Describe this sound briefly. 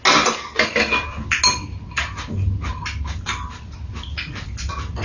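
Metal spoons and chopsticks clinking and scraping against ceramic soup bowls while eating: a run of small quick clicks.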